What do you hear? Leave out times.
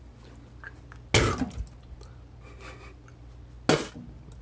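A person eating.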